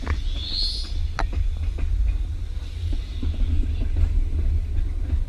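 Ride noise on the open top deck of a running electric tram: a steady low rumble, largely wind on the microphone, with scattered clicks and knocks from the wheels on the track. A brief rising whistle comes about half a second in.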